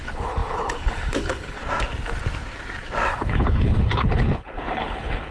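A mountain biker's heavy breathing on a long climb, mixed with wind rumbling on the microphone and a few light clicks. A louder rush comes about three and a half seconds in, lasting about a second.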